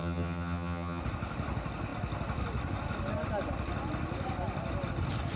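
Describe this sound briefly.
A steady low rumble with people's voices talking throughout.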